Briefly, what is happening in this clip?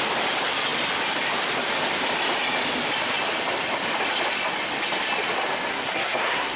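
Bangladesh Railway EMD GT42ACL diesel locomotive, with its two-stroke EMD 710 prime mover, approaching and growing steadily louder.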